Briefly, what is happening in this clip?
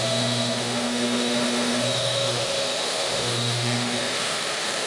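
Bosch GET 75-150 eccentric sander running steadily as it sands a pine board with a mesh disc: a continuous motor hum with a thin high whine, wavering slightly as the sander is pushed across the wood.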